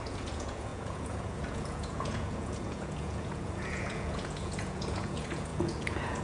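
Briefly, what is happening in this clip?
Chicken wings shallow-frying in hot oil on a low flame: a steady low sizzle dotted with many small crackles and pops as more wings are lowered into the pan.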